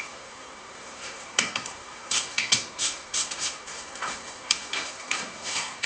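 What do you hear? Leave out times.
Hand hammer striking red-hot steel on an anvil, each blow sharp with a short metallic ring. A few scattered strikes and clinks come first.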